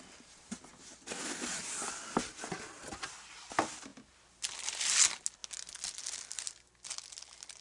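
Paper packaging crinkling and rustling as a subscription book box is opened and its contents unwrapped, with a couple of sharp snaps and softer crackles after.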